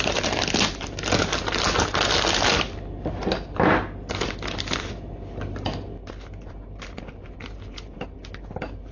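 Thin plastic piping bag crinkling loudly as it is opened and handled for about three seconds, then a single sharp knock about three and a half seconds in, followed by faint scattered rustles and taps as melted white chocolate is spooned into the bag.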